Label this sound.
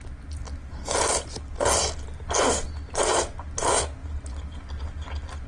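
chewing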